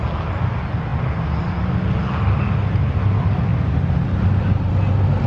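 Steady low rumble of vehicle traffic.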